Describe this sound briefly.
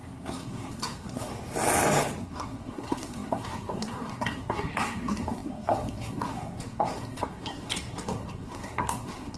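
Spoons and chopsticks clinking and scraping against stainless-steel bowls, with chewing, as people eat bibimbap and noodles.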